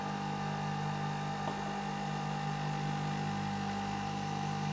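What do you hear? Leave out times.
Krups-built Nespresso Vertuo machine brewing an espresso: a steady, even whirring hum as it spins the capsule and pumps the coffee into the cup.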